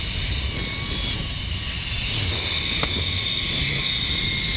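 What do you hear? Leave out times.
Wind rushing over the microphone as the rider speeds down a zip line, with the trolley's pulleys running along the steel cable in a steady high whine.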